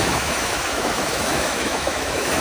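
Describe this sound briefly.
Small wind-driven waves lapping and washing onto a sandy lake shore, surging one after another, with gusty wind rumbling on the microphone.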